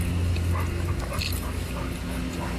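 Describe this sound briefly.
A dog whimpering in short, scattered high squeaks, over a steady low hum.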